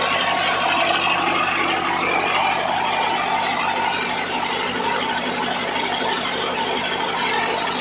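Old Belarus tractor diesel engine running steadily under load, turning a line shaft and V-belt pulleys that drive a flour mill.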